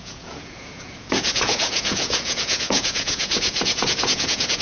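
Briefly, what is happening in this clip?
Cloth rubbing over a leather knife sheath, buffing it.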